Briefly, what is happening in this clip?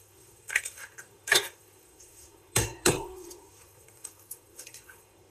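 Eggs being cracked against a glass mixing bowl: scattered quiet clicks and taps of shell.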